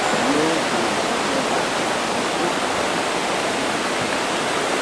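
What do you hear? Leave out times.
Rainforest creek water rushing over rocks: a steady, even hiss.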